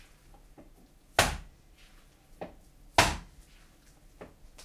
Minced meat preparation for burgers, cooking, kitchen chores
cooking, meat, minced, preparation, stressed